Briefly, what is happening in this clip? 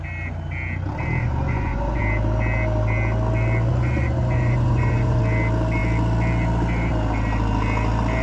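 JCB 3DX backhoe loader's diesel engine running steadily as the machine drives and works soil with its front bucket.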